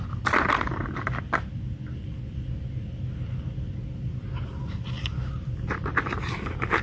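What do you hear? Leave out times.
Plastic toy pizza slices and a plastic spatula clicking and scraping against a plastic toy pan as the slices are lifted off, with scattered sharp clicks and short crackles.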